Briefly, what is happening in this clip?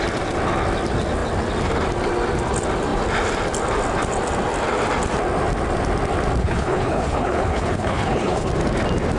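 Steady wind rushing over the microphone of a camera on a moving e-bike, with road noise from the ride.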